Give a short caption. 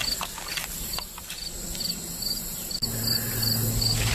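Footsteps and rustling in grass and dry fallen leaves.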